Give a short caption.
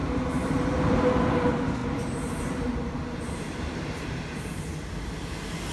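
China Railway SS8 electric locomotive and its long rake of passenger coaches running through the station without stopping.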